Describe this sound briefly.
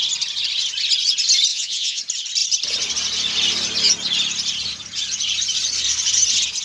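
A large flock of caged lovebirds chattering: a dense, continuous mass of high-pitched overlapping chirps.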